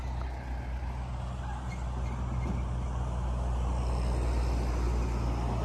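Road traffic passing close by, trucks among it: a steady low engine drone under tyre noise that grows louder in the second half as a tractor-trailer goes past.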